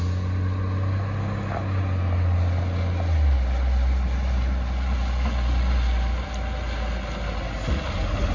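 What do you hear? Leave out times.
Diesel garbage truck engine running as the truck drives up and passes, its note shifting several times.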